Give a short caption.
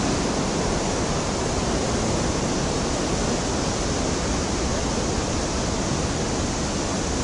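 Steady rush of water flowing down the Cheonggyecheon stream's stone channel: an even, unbroken noise.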